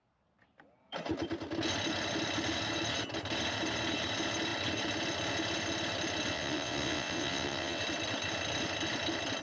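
Sea-Doo XP's 951 two-stroke twin cranking on its electric starter without catching. It starts about a second in and cuts off suddenly near the end. The owner blames the no-start and the starter's erratic on-off behaviour on a failed MPEM computer.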